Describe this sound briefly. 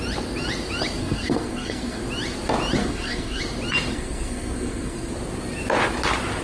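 Tennis rallies.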